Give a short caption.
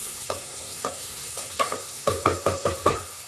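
Chopped tomatoes frying and sizzling in a nonstick pan while a wooden spatula stirs and scrapes them, the tomatoes cooking down to soften.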